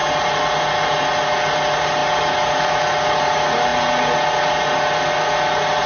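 Stand mixer motor running steadily on high with a constant whine, whipping egg whites into meringue.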